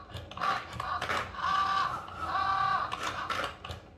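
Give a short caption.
Cricut Joy cutting machine cutting Smart Vinyl without a mat: its motors whine in short, stop-start pitched bursts as the blade carriage and rollers move the vinyl.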